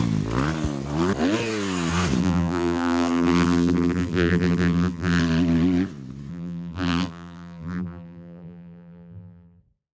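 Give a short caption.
Kawasaki motocross bike's engine revving hard around a dirt track, its pitch rising and falling again and again as the rider accelerates, shifts and backs off, with scattered clattering.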